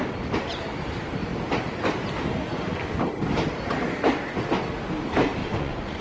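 Train wheels clacking over rail joints during shunting: sharp, irregular clacks about once a second over a steady low rumble.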